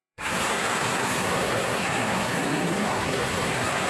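Water jets of a large illuminated fountain spraying and splashing back onto the pool, a steady rushing hiss that begins a moment in, with faint voices of people nearby.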